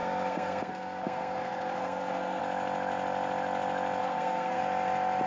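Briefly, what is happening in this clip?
Polly Trojan 5-inch gauge model locomotive running fast on compressed air: a rapid stream of air exhaust beats from the cylinders and clattering valve gear and rods, over a steady whine.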